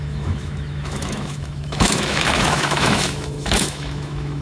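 Mountain bike rolling past on a loose dirt trail: tyre noise builds and fades as it passes, with two sharp clacks, about two seconds in and near the end, over a steady low hum.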